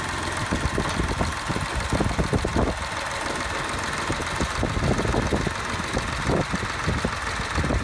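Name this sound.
forklift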